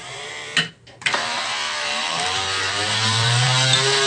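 Car power-window lifter motor driving a mini mill's lead screw through a dog clutch, whining as it runs. About a second in it stops with a click, then starts again louder, its pitch dipping and rising as the speed controller is turned before it settles.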